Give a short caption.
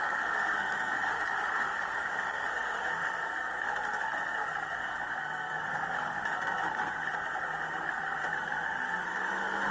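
Onboard sound of a dirt-track Modified race car's engine running hard on track, its note rising and falling with the throttle.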